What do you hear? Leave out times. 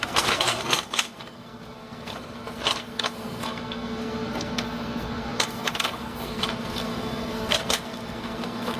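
A John Deere 2038R compact tractor's three-cylinder diesel runs steadily, working the backhoe. Over it comes a string of sharp cracks and snaps as the ripper tooth tears a small stump's live roots out of the ground.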